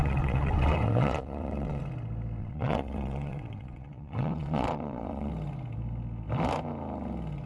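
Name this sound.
car exhaust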